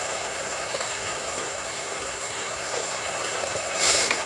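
Shallow muddy stream running over its bed, a steady rush of water. A short hiss rises over it about four seconds in.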